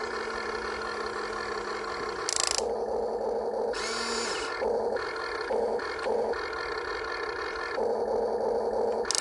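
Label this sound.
RC excavator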